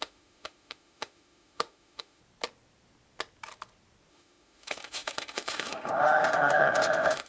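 A budgerigar taps its beak on a plastic jar lid, giving sharp separate clicks about two or three a second. About four and a half seconds in there is a burst of faster clicking, then a drawn-out vocal sound lasting about a second and a half.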